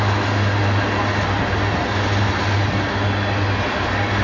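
Freight train of tank cars rolling past on steel rails: a steady, loud rumble of wheels on track.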